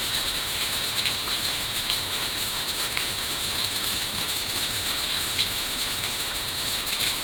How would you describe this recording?
Rain, Binaural recordings, Sony PCM D100+ Soundman OKM II